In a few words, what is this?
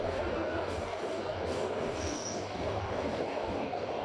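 train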